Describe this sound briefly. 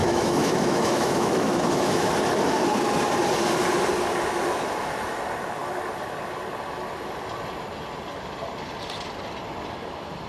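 Colas Rail Class 37 diesel locomotives, with their English Electric V12 engines, approaching and passing on a test train.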